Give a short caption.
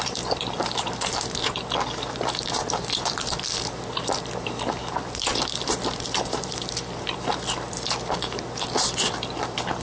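Close-up wet chewing of raw live small octopus, with many small sticky clicks and crackles from the mouth.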